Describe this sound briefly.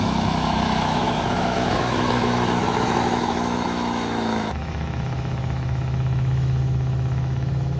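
Diesel pickup trucks pulling a sled at full throttle, engines running hard under load.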